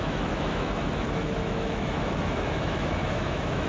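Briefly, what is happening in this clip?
Mercedes-Benz Arocs 1833 street sweeper working: its engine and sweeping gear make a loud, steady rushing din with a faint steady whine, as the brushes sweep grit off the asphalt.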